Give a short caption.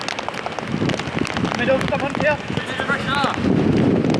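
Five-a-side football being played on an artificial pitch: players' distant shouts and calls, with many sharp taps and ticks throughout.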